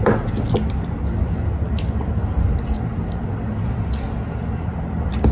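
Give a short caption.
Eating by hand from steel plates: wet squishing as fingers mix rice and curry, and chewing. A few sharp clinks on the metal plates.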